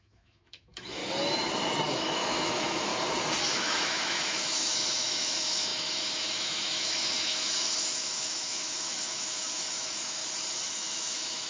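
MetroVac DataVac ESD-safe vacuum cleaner switched on with a click about half a second in, then running steadily with a faint whine as its narrow nozzle draws air through a trace detector's sample inlet.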